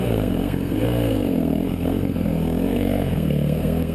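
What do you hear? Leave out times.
The rider's own dirt bike engine heard close up, running steadily under way along a trail.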